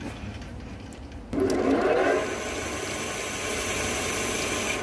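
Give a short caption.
Centre lathe running up with a steady hum.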